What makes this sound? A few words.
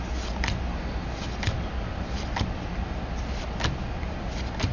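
trading cards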